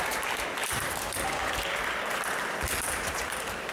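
Spectators applauding in a sports hall, many hands clapping at once and slowly thinning out.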